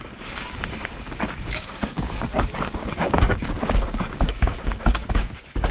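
Mountain bike descending a rough dirt singletrack: tyres rolling and crunching over stones and roots, the bike clattering with fast, irregular knocks, and heavy low thumps over bumps that get stronger about halfway through.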